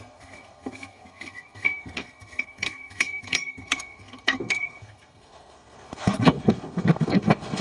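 Squeaky metal-on-metal turning with repeated small clicks at the air cleaner of a 1977 GMC truck, the lid's centre wing nut being worked loose. About six seconds in this gives way to louder clattering and rustling as the air cleaner is handled.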